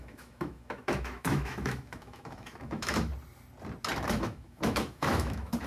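Large plastic freezer basket of a Samsung refrigerator knocking and clattering as it is lowered into the pulled-out freezer drawer and settled onto its metal rails. The knocks are irregular, with the loudest about four and a half seconds in.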